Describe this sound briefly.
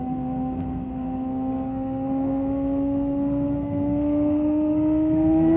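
BMW S1000RR's inline-four engine accelerating hard.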